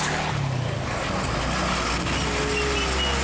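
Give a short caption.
Hino 500 tractor unit pulling a container trailer drives past close by.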